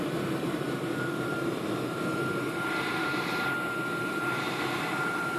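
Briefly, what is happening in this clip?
Cabin noise of a KLM Boeing 747-400 on low approach: steady jet-engine and airflow noise.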